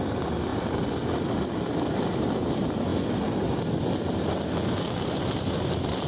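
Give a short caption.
Motorcycle riding at road speed: the engine runs steadily under a heavy rush of wind on the microphone.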